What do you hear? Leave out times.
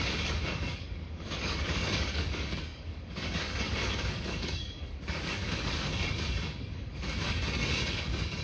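Freight train of hopper cars rolling past.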